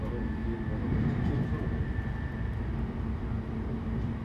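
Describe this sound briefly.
Running noise of a JR E531 series electric train heard inside a motor car at about 80–85 km/h: a steady rumble of wheels on rail.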